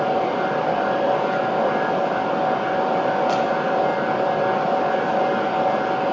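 Steady mechanical hum of a Shinkansen station, an even rush with a few held tones, with no rise or fall in loudness.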